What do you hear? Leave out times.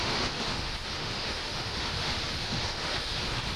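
Falcon 9's nine Merlin 1D first-stage engines firing during ascent.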